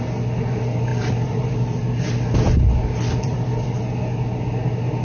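Steady low hum of room tone, with one muffled thump and rustle about two and a half seconds in.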